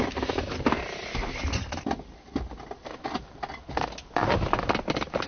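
Handling noises inside a car cabin: irregular rustling and scraping against a leather seat, with scattered clicks and knocks, as someone reaches under the dashboard to work the bonnet release and plug in a diagnostic tool.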